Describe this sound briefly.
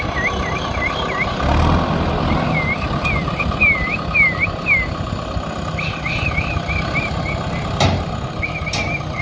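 Diesel engine of a JCB 3DX backhoe loader running under load as it carries a concrete culvert pipe slung from its front bucket, with a steady whine over the engine rumble.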